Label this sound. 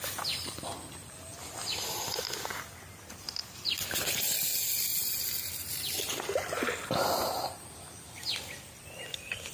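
bird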